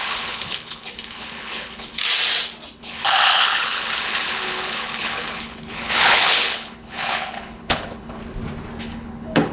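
Dry elbow macaroni poured from its cardboard box into a measuring cup and tipped into a pot, the hard pasta rattling in several pours. Two sharp knocks come near the end.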